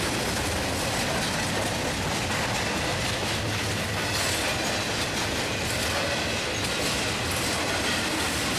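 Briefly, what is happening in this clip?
Intermodal freight train's flatcars, loaded with highway trailers, rolling past at speed: a steady, loud rumble of steel wheels on the rails.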